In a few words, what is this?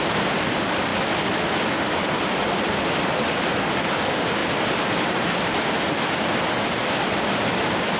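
river rapids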